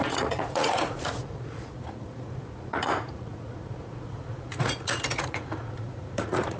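Metal wrenches clinking and clattering as they are put down and picked up, in several short bursts of sharp clinks.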